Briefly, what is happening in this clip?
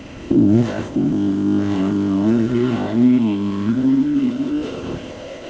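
Dirt bike engine revving up and down again and again as the throttle is opened and closed, with a few short lulls where the throttle is shut off.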